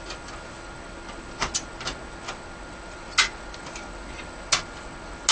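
Metal I/O shield plate being pushed into the rear opening of a steel PC case, which is tricky to seat: a few scattered light clicks, then one much louder snap near the end as it pops into place.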